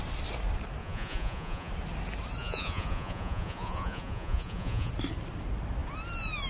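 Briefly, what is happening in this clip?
Kittens mewing.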